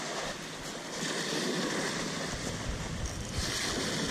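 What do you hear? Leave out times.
Small waves breaking and washing against a wooden groyne.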